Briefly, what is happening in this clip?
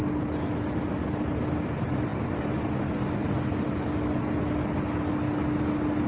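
Steady rumble of city traffic and harbour machinery with a constant low hum.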